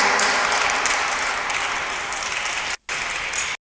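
Audience applause, gradually fading, with a brief dropout near three seconds and cut off abruptly shortly before the end.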